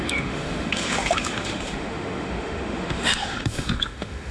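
Water dripping and lapping at the river's edge as a pike is released, then a few sharp knocks and rustling from the camera being handled, loudest about three and a half seconds in.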